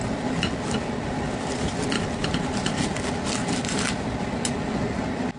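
Knife and fork cutting through a flaky croissant sandwich on a plate: crackles of the crust and sharp clicks of cutlery, the sharpest about half a second in, over a steady hum that stops about five seconds in.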